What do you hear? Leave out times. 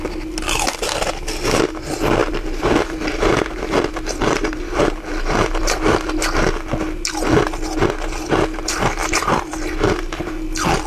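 Close-up crunching and chewing of frozen ice shavings taken from a spoon, many crisp crunches in quick, uneven succession, over a steady hum.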